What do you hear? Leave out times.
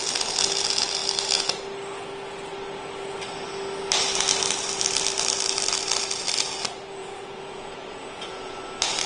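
Flux-cored wire welding arc (0.052-inch wire on a Lincoln Electric Power Wave) crackling as a robot welding arm lays tack welds.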